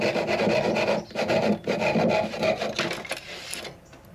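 Handsaw sawing through a thermally modified ash deck board in quick back-and-forth strokes, about two to three a second. The sawing stops about three and a half seconds in, followed by a couple of light clicks.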